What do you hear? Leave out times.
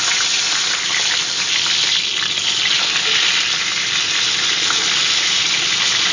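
Rain falling steadily, a dense crackling hiss.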